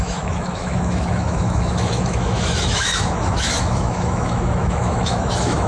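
Outdoor ambience: a steady low rumble on the microphone, with two brief rustles about three seconds in.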